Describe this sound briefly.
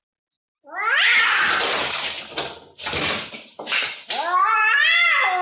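Domestic cats yowling at each other. First comes a low drawn-out yowl that falls slightly in pitch.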